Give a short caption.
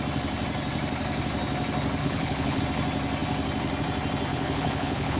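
Sawmill log band saw running and sawing lengthwise through a large teak log with a loud, steady mechanical drone.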